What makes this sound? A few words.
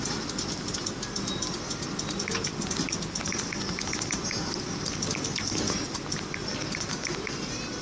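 phone typing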